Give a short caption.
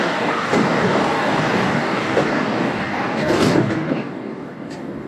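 Running noise inside a JR East E233-series electric train's motor car: wheels rumbling on the rails under a faint steady traction-motor whine.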